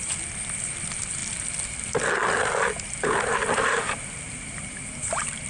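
Two short bursts of splashing and churning water, about a second long each and starting sharply, from a dense swarm of catfish fry thrashing at the surface of the pond as they feed.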